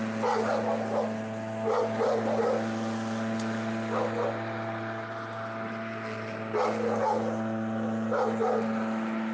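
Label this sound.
lawn mower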